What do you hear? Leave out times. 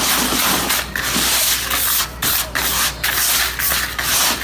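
Hand mixing chow carp bait of cream-style corn and grape Jell-O in a plastic bucket: a continuous gritty rubbing and scraping in uneven strokes. The mix is still hard, not yet soft enough to pack.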